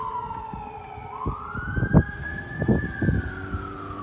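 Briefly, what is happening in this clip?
Fire engine siren wailing from a 2017 E-One Typhoon pumper on an emergency response.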